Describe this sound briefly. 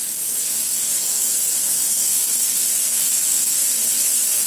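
Steady hiss of a jet of water spraying onto and splashing off a metal gas grill.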